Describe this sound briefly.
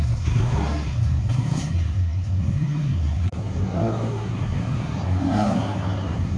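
A Yamaha NMAX 155 scooter's single-cylinder engine running with the rider aboard, on a road test with its clutch freshly cleaned to cure dragging.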